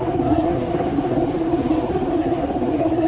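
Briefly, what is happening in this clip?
Loud, steady mechanical drone of a motor running at an unchanging pitch.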